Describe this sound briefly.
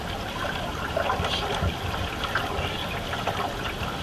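Water trickling and splashing around a canoe under way, with paddle strokes dipping in at uneven intervals.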